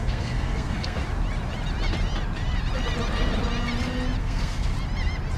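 A flock of birds calling, many short chirping calls overlapping one another, over a steady low rumble.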